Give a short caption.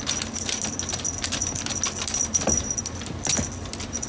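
Small bell on a kitten's collar jingling as the kitten dashes and pounces, with scattered light taps of paws on the rug.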